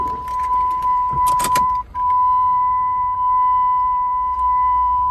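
1996 Jeep Grand Cherokee's dashboard warning tone, a steady high beep with the ignition key turned on. It breaks off for a moment about one and a half seconds in and then carries on, with a few clicks of the key in the ignition just before the break.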